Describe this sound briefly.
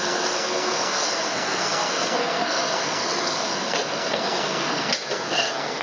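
Toyohashi Railroad streetcar running past close by, a steady rumble of the car on the rails.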